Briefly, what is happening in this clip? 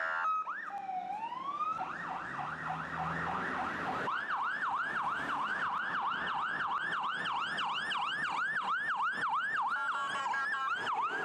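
Fire rescue trucks' sirens sounding as they respond.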